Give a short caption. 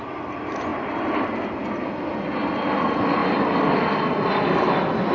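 Boeing RC-135 Rivet Joint, a four-engined jet, flying past overhead: a jet engine rumble and whine that builds steadily louder, its tones slowly falling in pitch.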